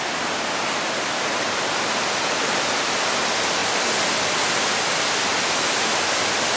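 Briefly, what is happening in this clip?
Flowing water with no voices.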